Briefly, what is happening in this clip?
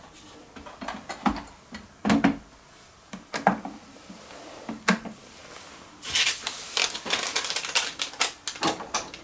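Clicks, knocks and clatter of a Panasonic SD-MDX100 bread maker being handled and loaded.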